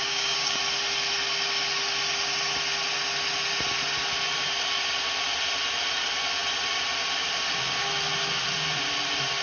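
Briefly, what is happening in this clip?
DMC2 CNC milling machine's spindle running a chamfer tool along the edge of a 4140 alloy steel wrench, a steady hiss with a steady tone under it, while the cutter takes a very light chamfer cut under coolant spray.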